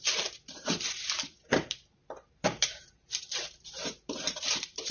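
Knife blade scraping leftover gypsum chunks off the paper facing of a drywall patch, in short, repeated strokes, with a brief pause about one and a half seconds in.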